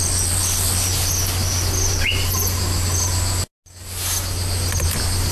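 A cricket chirping in short, regular pulses, a little under three a second, over a steady low electrical hum, with a couple of faint clicks. The sound cuts out completely for a moment about three and a half seconds in.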